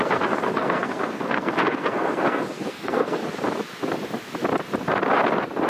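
Wind buffeting the camera's microphone: a loud, uneven rushing that swells and dips.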